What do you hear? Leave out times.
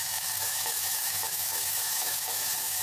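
Crushed turkey berries (sundakkai) sizzling steadily in hot sesame oil in a clay pot, stirred with a wooden spatula.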